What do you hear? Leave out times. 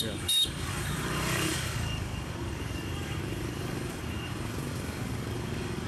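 Street traffic.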